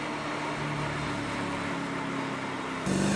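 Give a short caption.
Audi B6 S4's 4.2-litre V8 running under acceleration.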